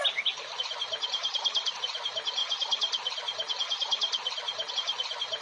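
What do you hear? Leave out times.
Roosters crowing: several long crows in turns through the first two-thirds.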